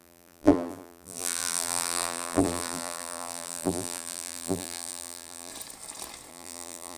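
A knock, then chicken stock poured from a stock pot through a strainer into a bowl: a steady splashing hiss for about six seconds with three more knocks along the way, stopping just before the end.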